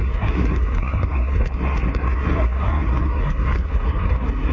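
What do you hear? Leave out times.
Steady, loud wind rumble buffeting the microphone of a camera on a bicycle descending a mountain road at speed.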